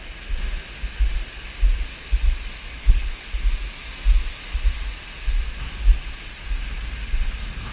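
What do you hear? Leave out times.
Wind buffeting the microphone in irregular low gusts, over a steady high hiss.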